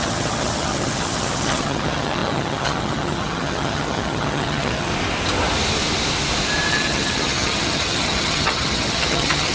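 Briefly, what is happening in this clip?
Comec FIS2 wood milling machine running with a steady, loud noise.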